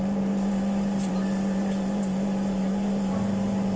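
A steady low machine hum over a faint hiss, holding one even pitch and level throughout.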